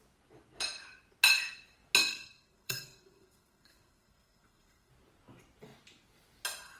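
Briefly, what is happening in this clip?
Metal spoon clinking against a ceramic soup bowl while eating soup.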